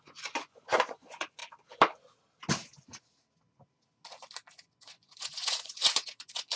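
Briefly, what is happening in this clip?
Hands opening a trading-card hobby box.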